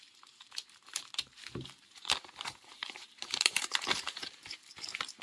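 Plastic packing wrap crinkling and crackling in quick, irregular bursts as hands rummage through a cardboard parcel.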